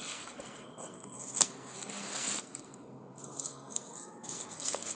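Scissors snipping through a turmeric stem, with one sharp snip about one and a half seconds in, then the scrape and rustle of a small hand tool digging in soil and dry leaves.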